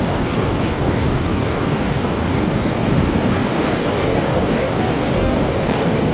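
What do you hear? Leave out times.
Stormy open sea in high wind: heavy waves and wind blending into a dense, steady rush of surf noise with no distinct breaks or crashes.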